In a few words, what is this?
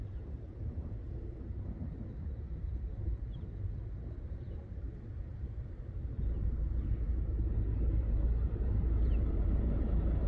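engine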